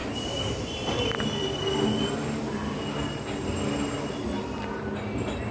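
Express train passing close by at speed, its wheels running on the rails with a steady rumble and a high squeal that starts and stops a few times.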